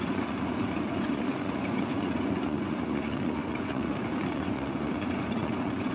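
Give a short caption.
Caterpillar D6K2 LGP dozer's diesel engine running.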